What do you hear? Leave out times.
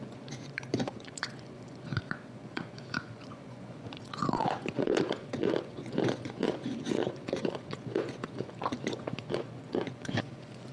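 Close-miked biting and chewing of a hard, crunchy white block of food, a string of sharp crunches and crackles.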